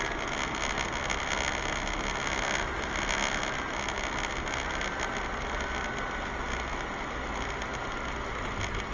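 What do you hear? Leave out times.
Steady drone of a car driving, heard from inside the cabin through a dash camera's microphone: engine and road noise with a constant mid-pitched hum and a faint high whine, broken by a couple of soft clicks.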